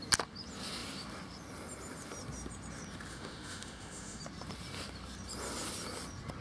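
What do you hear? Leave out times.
Open-field ambience: birds chirping over a steady outdoor hiss.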